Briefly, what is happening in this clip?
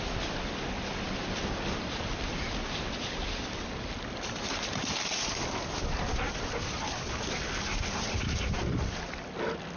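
Gray wolves calling.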